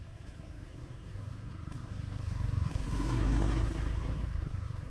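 A motor scooter riding past close by. Its engine hum grows louder to a peak about three and a half seconds in, then drops in pitch and fades.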